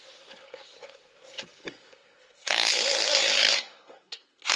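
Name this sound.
impact wrench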